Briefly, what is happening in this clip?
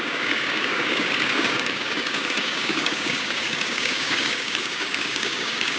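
N-gauge model trains running on the layout's track.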